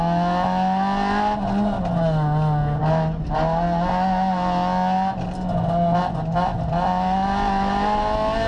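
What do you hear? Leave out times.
Honda Civic rally car's four-cylinder engine, heard from inside the cabin, revving hard at speed.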